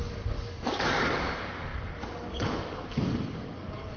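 Squash rally: several sharp hits of racket on ball and ball off the court walls, ringing in a large hall, the loudest about a second in.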